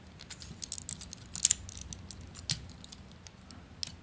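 Small plastic clicks and snaps of a Takara Masterpiece MP-12 Lambor (Sideswipe) Transformers figure's parts being handled and pressed into place while it is transformed: an uneven scatter of light clicks, the sharpest about one and a half and two and a half seconds in.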